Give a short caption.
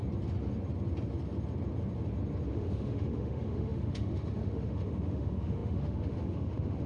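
Passenger train running along the track, heard from on board: a steady, even running noise.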